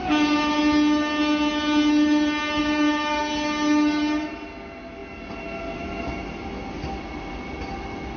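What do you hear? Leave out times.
Vande Bharat Express trainset sounding its horn in a series of long blasts.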